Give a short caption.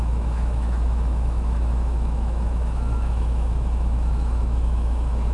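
Steady low drone inside a stopped 313 series electric train car, its air-conditioning and onboard electrical equipment running while the train is held at the platform.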